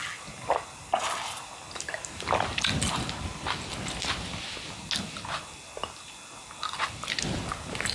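Soft, close-miked chewing and wet mouth sounds of a person eating, with scattered lip smacks and small clicks.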